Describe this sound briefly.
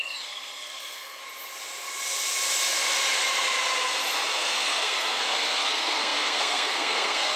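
Freight train with an EF210 electric locomotive and a long rake of container wagons passing at speed.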